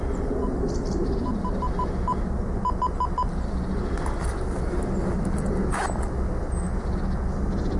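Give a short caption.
Diesel locomotive engine running as a low, steady drone while the train approaches at a distance.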